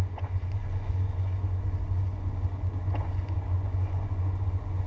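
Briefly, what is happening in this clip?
A car driving at road speed, heard from inside the cabin: a steady low engine and road rumble with a faint tyre hiss, broken by a few brief light ticks.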